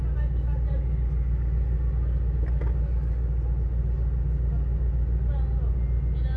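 Steady low rumble of an idling car engine heard from inside the cabin, with faint, muffled voices a few times over it.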